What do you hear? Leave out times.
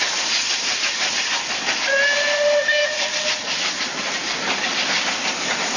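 Southern Railway Battle of Britain class 4-6-2 No. 34067 Tangmere, a three-cylinder steam locomotive, passing close by with a steady hiss of steam.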